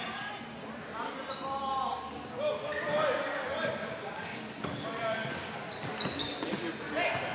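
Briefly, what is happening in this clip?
Futsal game on a hardwood gym floor: the ball thudding as it is kicked and bounces, amid shouting from players and onlookers, all echoing in the large hall.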